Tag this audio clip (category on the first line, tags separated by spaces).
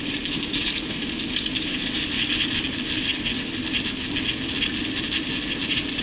Soundscapes > Nature
natural-soundscape field-recording nature phenological-recording data-to-sound artistic-intervention soundscape alice-holt-forest weather-data